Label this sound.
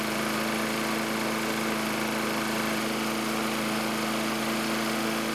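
lawn mower engine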